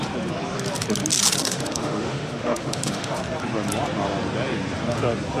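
Plastic-and-foil trading-card packaging crinkling and crackling as it is handled, loudest in a dense burst about one and a half seconds in, followed by a few scattered crackles, over steady crowd chatter.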